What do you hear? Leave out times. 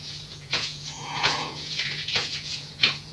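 Tarot cards being shuffled by hand.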